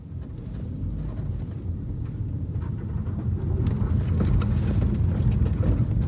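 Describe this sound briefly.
Steady low rumble of a moving car heard from inside the cabin, with small rattles and clicks over it.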